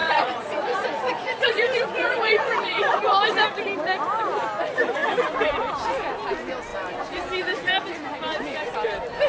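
Several young voices chattering at once, overlapping too much to make out words, with bursts of laughter.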